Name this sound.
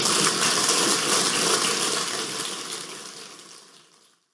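audience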